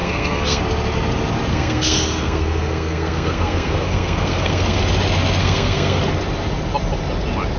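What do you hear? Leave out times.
Cummins 12-valve diesel with compound turbos pulling under load, heard from inside the truck's cab as a steady deep drone.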